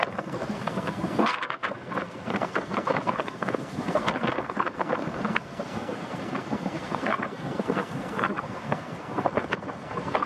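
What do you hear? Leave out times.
Wind buffeting the microphone in irregular gusts, over the steady rushing noise of a Boeing Jetfoil 929 hydrofoil ferry, a gas-turbine waterjet craft, running foilborne at speed.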